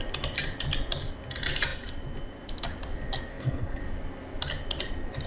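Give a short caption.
Typing on a computer keyboard: runs of quick, irregular key clicks with short pauses between them.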